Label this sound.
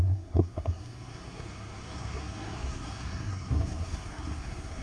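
motorbike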